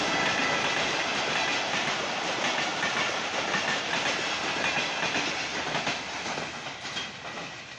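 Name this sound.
train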